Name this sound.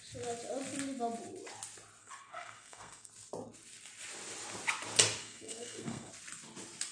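plastic wrap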